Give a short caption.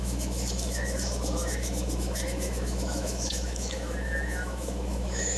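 Coloured pencil scratching on paper in short, repeated strokes.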